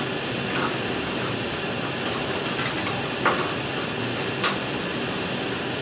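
Steady hum of an air handling unit, with a few light clicks and taps from wires being handled against the sheet-metal light fixture and ballast, the sharpest about halfway through.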